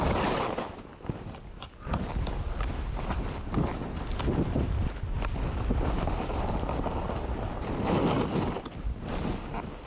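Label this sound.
skis on snow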